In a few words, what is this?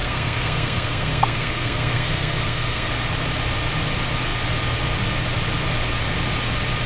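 room tone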